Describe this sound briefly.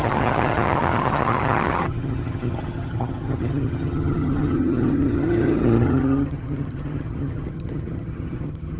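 Suzuki GSX400F inline-four engine heard from on the motorcycle.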